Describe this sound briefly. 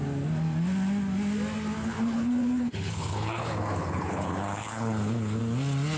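Rally car engine (Opel Astra) revving hard as it drives out of a gravel-strewn corner, its pitch climbing through the revs.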